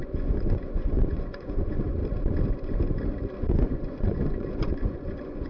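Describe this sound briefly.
Wind buffeting the microphone of a handlebar-mounted camera on a moving bicycle.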